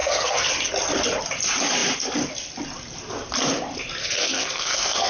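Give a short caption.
Water splashing and sloshing as soaked clothes are kneaded and rinsed by hand in a plastic tub.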